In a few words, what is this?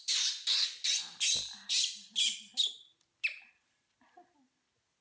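monkey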